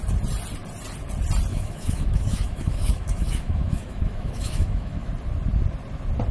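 Whisk stirring cake batter in a bowl: short scraping strokes about twice a second that stop about four and a half seconds in, over a steady low rumble.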